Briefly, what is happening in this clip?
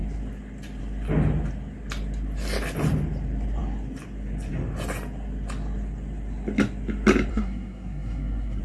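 Eating by hand: fingers mixing rice and curry on a metal plate and chewing, with many small wet clicks and smacks over a steady low hum.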